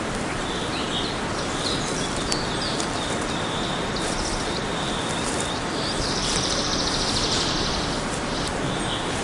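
Forest ambience: scattered short bird chirps over a steady noisy hiss, with a fast buzzy trill lasting about two seconds past the middle.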